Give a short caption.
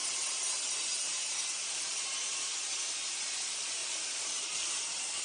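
Corded angle grinder with a thin cutting disc cutting through square steel tubing, its motor whining steadily with the rasp of the disc in the metal.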